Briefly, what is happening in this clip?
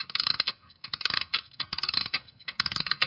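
Analogue alarm clock bell ringing.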